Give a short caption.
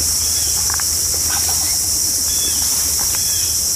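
A bird chirping in a tree: short, scattered high chirps, some in quick pairs, over a steady high hiss.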